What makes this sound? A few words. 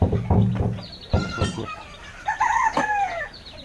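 rooster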